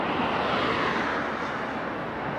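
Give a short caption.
Jet airliner engines.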